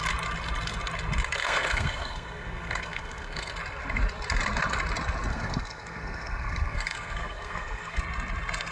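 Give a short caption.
Tractor pulling a manure spreader across a field.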